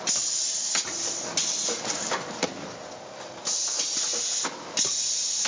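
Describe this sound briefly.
Cigarette film-wrapping machine running: a steady mechanical hum with a clatter of small clicks from its rollers and feeders, broken by repeated short bursts of hiss that come in clusters.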